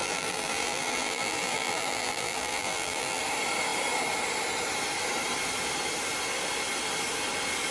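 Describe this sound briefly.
Hand-held hair dryer switched on and blowing steadily, with a faint high whine, drying a wet kitten after its bath.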